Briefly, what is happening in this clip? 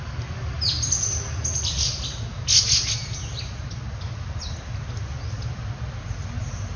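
Birds chirping.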